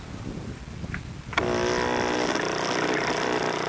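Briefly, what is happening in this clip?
Motor of a radio-controlled model boat, heard from a camera on board, whining steadily as the boat runs through the water.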